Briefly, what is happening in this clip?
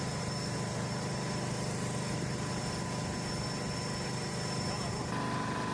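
Steady hum of a small engine-driven portable generator running.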